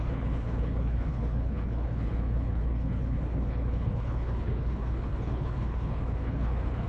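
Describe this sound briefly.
International ProStar semi-truck's diesel engine running steadily on the road, heard from inside the cab with tyre and road noise.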